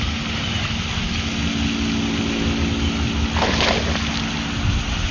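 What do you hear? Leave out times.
Steady outdoor background noise.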